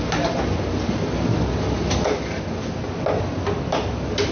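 A large fish-cutting knife striking a wooden chopping block as it cuts through fish flesh: five sharp knocks, unevenly spaced.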